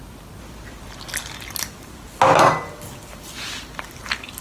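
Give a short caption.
Wire whisk stirring wet flour batter in a glass bowl: irregular light ticks and soft scraping of the wires against the glass.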